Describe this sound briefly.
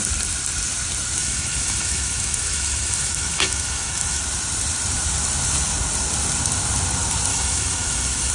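Whole squid sizzling on a hot grill grate, a steady hiss of the flesh cooking.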